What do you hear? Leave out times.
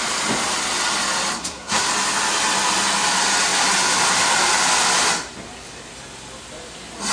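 Steam hissing from a GWR 4575 class Prairie tank locomotive, No. 5552, as it moves slowly up the platform. There are long hisses.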